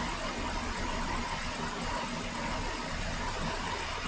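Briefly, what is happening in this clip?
Chrysler minivan's V6 engine idling steadily, now running right after a reconditioned engine computer cured its faulty injector 1 and 3 circuits.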